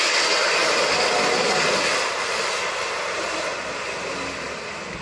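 Water poured into a hot, empty kadai hissing and sizzling as it flashes to steam, loudest at first and slowly dying away.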